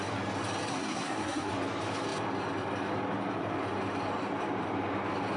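Semi-automatic strapping machine's motor running steadily with a low hum, its higher hiss easing off about two and a half seconds in.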